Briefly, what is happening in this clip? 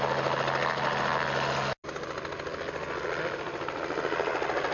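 Light helicopter's rotor and engine running loud and steady.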